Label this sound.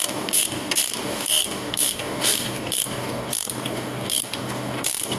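ratchet spanner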